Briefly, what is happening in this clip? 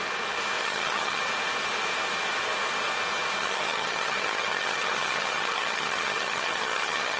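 Heating boiler burner running steadily: a constant rushing roar, with a thin steady high tone running through it.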